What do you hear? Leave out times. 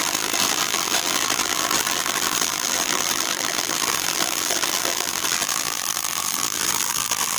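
Pneumatic rust-chipping tool hammering on a ship's steel gangway: a loud, continuous rattling buzz as rust is chipped off the steel.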